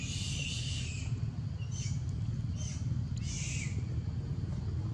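Newborn long-tailed macaque crying in shrill, high-pitched squeals: one long cry at first, then several shorter ones, over a steady low rumble.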